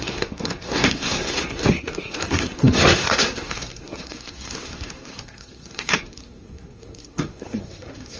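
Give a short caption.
Cardboard box being handled and opened.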